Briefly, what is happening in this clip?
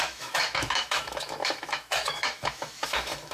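Paper towel wiping and scrubbing the plastic hopper base of a vintage Marx Cat's Eye marble game: a run of quick, scratchy rubbing strokes.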